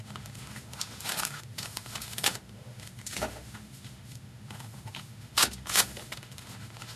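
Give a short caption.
Plastic wrapping and cardboard of Upper Deck Marvel Platinum trading-card boxes crinkling and tearing as the boxes are opened and handled, with scattered sharp clicks and knocks, over a steady low hum.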